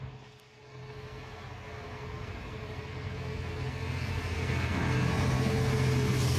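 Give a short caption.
Diesel freight locomotive hauling an intermodal container train approaches and passes.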